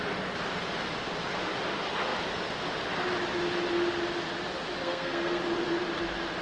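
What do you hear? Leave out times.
Jet engines of an Airbus A330 airliner running during its landing roll, a steady rushing noise.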